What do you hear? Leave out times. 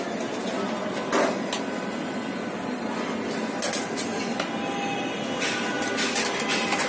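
Irregular sharp clicks and knocks over steady background noise.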